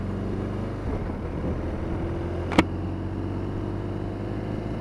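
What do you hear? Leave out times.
BMW R1200RT's boxer-twin engine running as the bike rides along, its pitch rising slowly as it picks up speed.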